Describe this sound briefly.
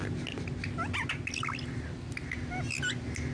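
Indian ringneck parakeet giving short whistled calls, some rising and one falling.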